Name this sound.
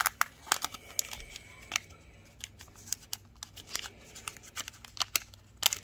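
foil wrapper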